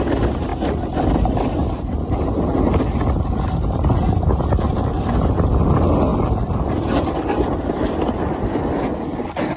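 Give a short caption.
Wind rushing over a phone microphone while skiing fast downhill.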